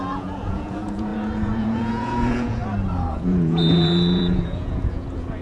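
Spectators talking in the stands, with a short high whistle blast about four seconds in, a referee's whistle ahead of the kickoff.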